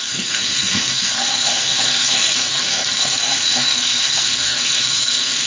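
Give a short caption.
Bathroom sink tap running steadily, water splashing into the basin.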